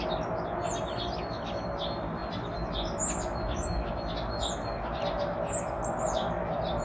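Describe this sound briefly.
Many small songbirds chirping and calling, short high notes coming thick and fast over a steady low background hum.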